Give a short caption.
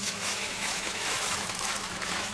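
Paper towels rustling and crinkling as they are peeled off and lifted away from a raw veal roast.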